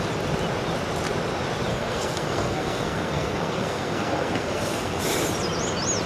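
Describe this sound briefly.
Outdoor rural ambience.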